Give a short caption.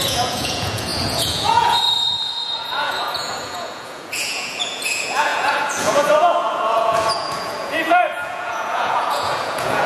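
A basketball bouncing on a hardwood court, with scattered impacts, in a large indoor sports hall.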